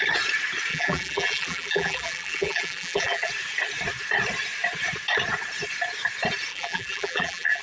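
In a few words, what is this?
meat handling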